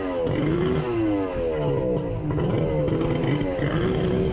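Kawasaki X2 jet ski's rebored 1100 two-stroke triple being revved in repeated throttle blips, its pitch rising and falling over and over about once a second. It is running in a way the owner hears as another disappointing result, not as a healthy engine.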